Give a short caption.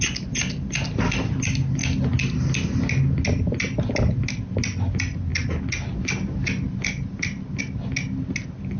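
Kitten suckling at a milk bottle's nipple.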